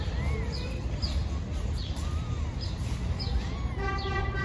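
Nursing kittens mewing: thin, high, rising-and-falling mews repeat every second or two, with one longer, steadier cry about three and a half seconds in. Faint short high chirps recur about twice a second over a steady low rumble.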